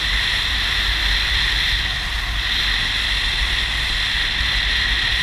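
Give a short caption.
Steady rush of wind and road noise from a touring motorcycle on the move, a deep rumble under a constant high hiss.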